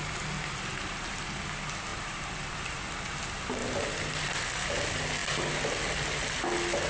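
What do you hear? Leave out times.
Chopped onions sizzling in hot mustard oil in a kadai, a steady frying hiss, with a wooden spatula stirring them and clicking against the pan now and then.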